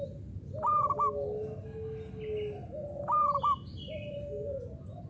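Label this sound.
zebra dove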